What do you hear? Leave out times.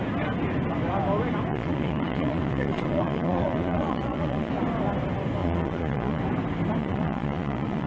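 Chatter of people talking over the steady hum of an idling vehicle engine.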